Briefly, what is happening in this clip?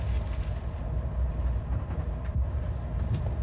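Amtrak passenger train running, heard from inside the passenger car: a steady low rumble with scattered short knocks.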